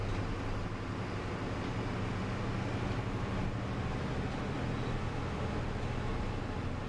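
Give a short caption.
City bus driving on a wet road, heard from inside the driver's cab.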